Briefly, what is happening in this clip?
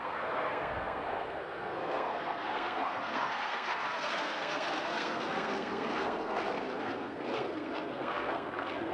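Dassault Mirage jet fighter's single SNECMA Atar turbojet roaring as the aircraft passes low overhead.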